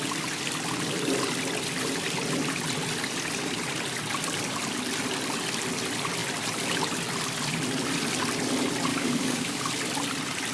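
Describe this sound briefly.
Steady trickling of water running over the stones of a small garden rock fountain.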